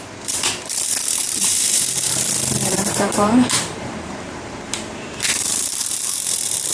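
Shimano Triton conventional sea reel being cranked by hand: a few sharp clicks, then two spells of steady dry whirring from its gears and spool, the second starting about five seconds in. The reel turns freely, which the seller calls very light.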